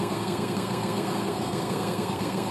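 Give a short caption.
Freshly rebuilt Yamaha YZ125 single-cylinder two-stroke dirt bike engine catching on the kick start and running steadily at idle.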